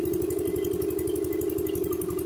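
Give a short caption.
Engine-driven Lindsay air compressor running on its Wisconsin 12 HP engine: a steady run of firing pulses with a loud, steady mid-pitched drone over them.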